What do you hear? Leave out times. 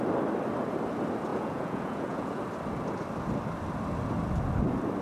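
Steady, distant rumble of a Boeing 777-200ER's two GE90-94B turbofans at approach power as the airliner comes in on final.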